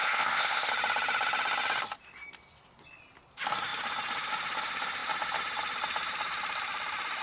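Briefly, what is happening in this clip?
iRobot Looj 330 gutter-cleaning robot running in a metal gutter, its drive and spinning auger making a steady motor whirr.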